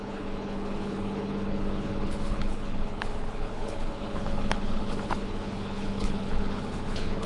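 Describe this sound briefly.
A steady low mechanical hum, like an engine running.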